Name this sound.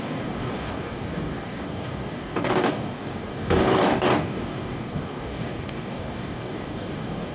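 room tone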